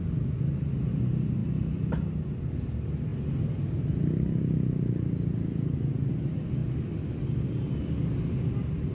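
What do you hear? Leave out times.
Slow uphill traffic of cars and motorcycles, engines running in a steady low rumble.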